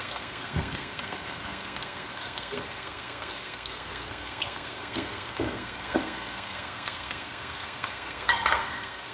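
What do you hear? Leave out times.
Sliced tempe deep-frying in hot oil in a wok: a steady crackling sizzle, with a wooden spatula stirring now and then.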